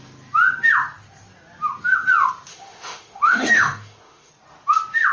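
Whistling: a two-note phrase, a short rising note swept straight into a longer falling note, repeated four times about every one and a half seconds.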